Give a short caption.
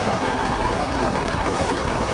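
Vintage Menck M40 cable excavator with a backhoe bucket at work, its engine running steadily while the boom raises and swings. A couple of sharp knocks come late on.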